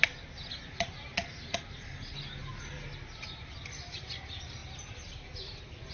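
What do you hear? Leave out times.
Small pronged hand cultivator chopping and scraping into dry, clumpy garden soil, heard as scattered sharp clicks and scrapes over a steady low outdoor rumble.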